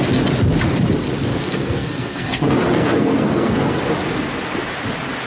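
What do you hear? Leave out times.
Thunderstorm with heavy rain: a long roll of thunder.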